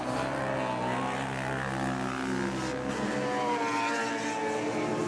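Engines of several racing quads (ATVs) running hard around a dirt oval, their pitches rising and falling separately as the riders accelerate and back off.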